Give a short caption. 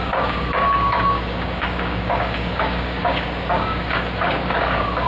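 Wooden spatula scraping and knocking against a stainless steel skillet while stirring garlic and mushrooms in butter.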